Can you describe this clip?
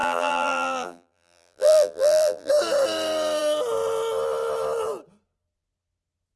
Male screaming close to the mic
Own personal scream I did for my movie Rain Machine
It's magical to add secretly your own voice to an actor
scream, pain, fall, falling, screak, yell, squeal, fear, torment, agony